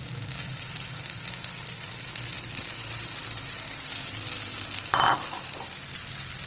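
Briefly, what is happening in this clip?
Eggplant omelette frying in hot oil in a skillet: a steady sizzle as beaten egg is poured over the eggplant.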